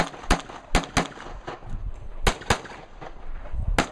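Handgun fired in quick double-taps, four pairs of shots in all, with a gap of about a second between the second and third pairs and again before the last pair.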